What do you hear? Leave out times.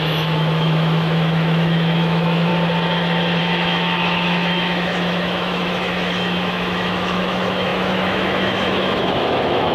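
Airliner engine noise.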